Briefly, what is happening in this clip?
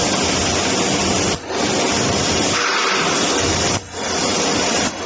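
Electric welding arc burning on steel plate.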